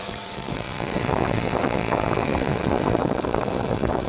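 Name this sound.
wind noise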